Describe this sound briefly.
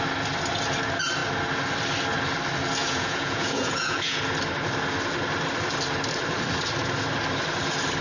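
A hand sweeping wet rice across a steel tray into a cooking pot: irregular scrapes and soft clicks of grains and fingers on the metal.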